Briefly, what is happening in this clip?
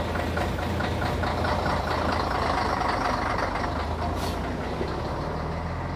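1957 Scania-Vabis Regent (L71) truck's diesel engine idling steadily, a low even rumble with a rapid, regular knock.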